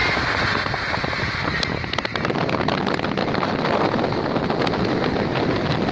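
Wind rushing and buffeting over a phone's microphone held out of a moving car's window, with the car's road noise underneath and a few sharp crackles.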